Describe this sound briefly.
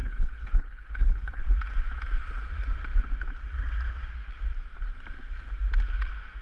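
Ice hockey skates carving and gliding on rink ice from the skater's own point of view, over a steady low rumble, with scattered sharp clacks of stick and puck.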